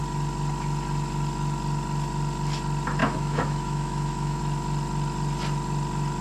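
A steady electric machine hum with a low pulsing, about four beats a second, and a few light clicks about halfway through and once more near the end.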